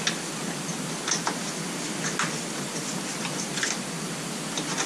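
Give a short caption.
Light metallic clicks and taps, about eight scattered irregularly, as new metal brake pads and their caliper parts are worked into a dirt bike's rear brake caliper by hand.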